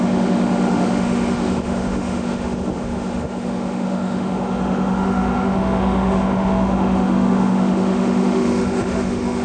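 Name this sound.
boat engine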